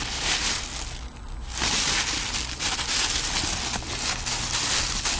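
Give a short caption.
A bag and paper record sleeves rustling and crinkling as 45 rpm singles are handled.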